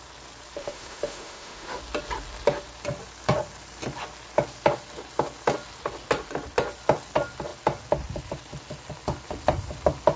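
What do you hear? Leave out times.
Sliced steak and peppers frying in a nonstick skillet with a steady sizzle.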